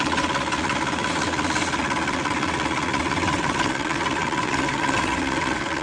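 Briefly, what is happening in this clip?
Tractor engine running steadily at idle.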